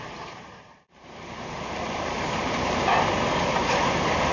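Vortxrex dryland dredge running: a steady rushing noise of water and gravel being sucked through the nozzle and hose, with the engine beneath it. It fades out about a second in, then comes back and builds louder.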